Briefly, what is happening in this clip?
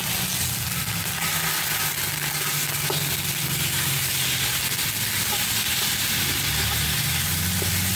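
Ground venison sizzling loudly in a hot cast iron dutch oven as it goes into the pot and is stirred with a wooden spatula, with a few faint scrapes.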